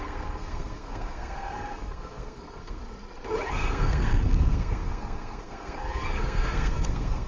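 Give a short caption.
Traxxas X-Maxx's brushless electric motor whining up in pitch again and again as the throttle is applied, over a rough rumble of tyres on gravel, heard from on board the truck.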